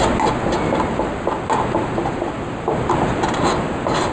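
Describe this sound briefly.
Paper cups and a stirring stick tapping and scraping as thick acrylic paint is poured from one cup into another.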